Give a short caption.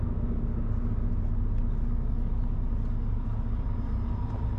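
Semi-truck's diesel engine idling steadily.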